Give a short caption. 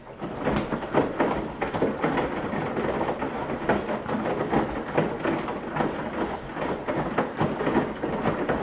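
Washing machine running: a continuous clattering, swishing noise full of irregular clicks.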